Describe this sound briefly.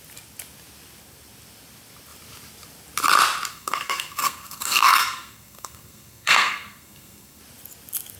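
A stiff pink paper owl cut-out being torn apart by hand: about five sharp, crunchy rips close together, the first the loudest.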